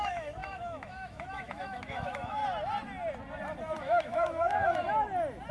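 Several voices calling and talking over one another at once, none of them clear, from players and onlookers at a small-sided football match, with a few short knocks among them.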